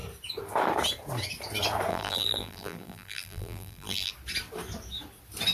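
Caged birds shuffling and pecking in a bird room: irregular scratching and clicking on perches and cage wire, with a few short, faint chirps.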